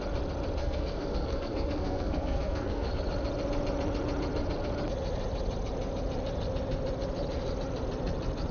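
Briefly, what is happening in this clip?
Brushless-motor RC rock crawler (Axial SCX10 III) running its electric drivetrain at crawling speed: a steady motor and gear whine over a constant low rumble.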